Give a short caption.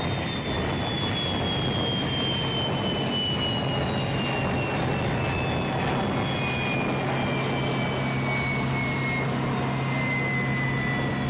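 A parked C-130H Hercules's turbine noise.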